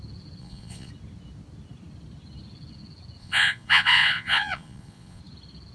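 A red junglefowl rooster crows once, a short crow of about four linked syllables with the last one dropping in pitch, about three and a half seconds in. A faint high insect trill runs steadily behind it.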